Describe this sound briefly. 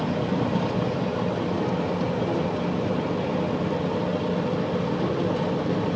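Steady engine hum and road noise heard from inside a vehicle's cabin as it drives slowly along a street.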